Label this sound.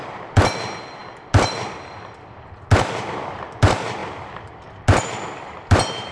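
pistol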